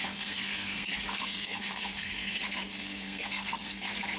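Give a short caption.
Chicken pieces in thick masala sizzling in a metal kadai while a metal spatula stirs them, clicking and scraping against the pan.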